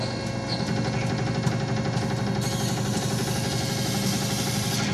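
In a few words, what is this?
cell counter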